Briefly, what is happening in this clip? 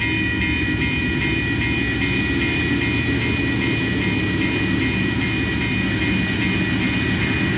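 Freight train led by a Norfolk Southern diesel locomotive passing a grade crossing.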